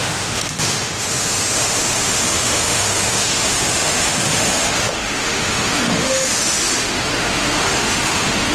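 CNC template sewing machine running, a steady mechanical din with a few sharp clicks and two stretches of brighter hiss.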